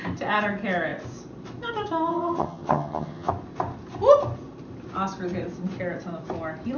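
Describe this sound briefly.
A chef's knife dicing carrots on a wooden cutting board: a long run of quick, repeated chops of the blade striking the board.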